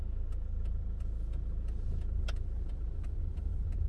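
Steady low rumble of a car running, with a few faint clicks over it.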